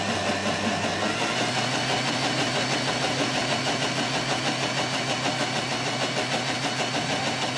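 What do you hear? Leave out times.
Osojimix kitchen robot's motor and blade blending a liquid ice cream base.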